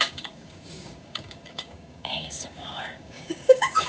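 A quiet pause in a small room: a few small clicks and taps, then a soft breathy whisper in the middle, with voices and laughter starting again near the end.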